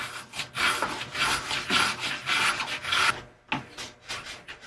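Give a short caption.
Small hand-held blade tool scraping and shaving a hardwood piece in quick, repeated short strokes, with a few brief pauses between runs.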